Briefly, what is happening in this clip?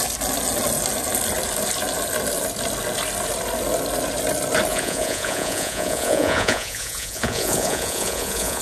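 Water running from an outdoor tap and pouring into a plastic basin.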